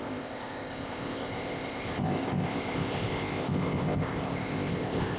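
Tokyo Sakura Tram streetcar rolling into the platform, its wheels on the rails giving a low rumble, a thin steady whine and a few sharp knocks about halfway through.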